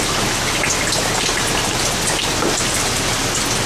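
Light rain: scattered water drops landing at irregular intervals over a steady hiss.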